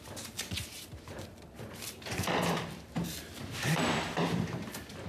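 A door being opened and shut with footsteps in a small room: a few short, noisy knocks and scuffs, the sharpest one just before the end.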